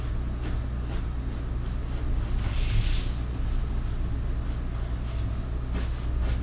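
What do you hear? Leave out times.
Pencil scratching on paper in a run of short shading strokes.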